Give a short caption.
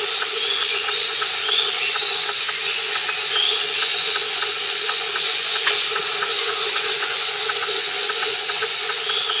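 Steady forest background hiss with short, high, thin bird calls several times.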